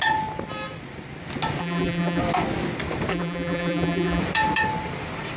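Several sharp clinks of a metal serving ladle and ceramic plates, each ringing briefly, over a steady background of traffic and street noise.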